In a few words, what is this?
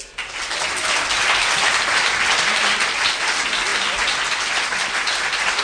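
applause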